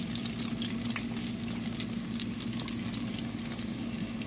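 Breaded jumbo shrimp deep-frying in a pot of hot oil: a steady, busy sizzle full of fine crackles and pops. A steady low hum runs underneath.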